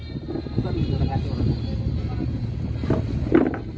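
Low, rough rumble of handling noise: the phone's microphone rubbing against a shirt as the camera is moved, setting in about half a second in.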